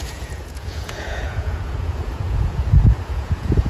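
Low rumble of handling noise on a handheld microphone, with a dull thump about three seconds in.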